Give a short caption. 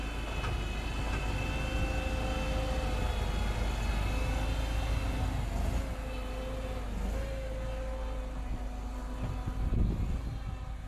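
Homemade wheel loader's engine running under load as the loader pushes snow with its bucket, its steady drone dipping and rising a little.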